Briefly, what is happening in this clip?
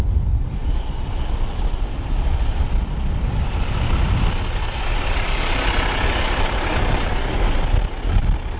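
Fendt 942 tractor's diesel engine running as it drives close past with its blade pushing snow.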